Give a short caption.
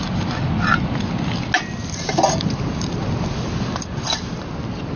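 Lumps of lump charcoal being set by hand into a metal mesh charcoal basket, with scattered light clinks, knocks and scrapes of charcoal on charcoal and metal, over a steady background rush of flowing river water.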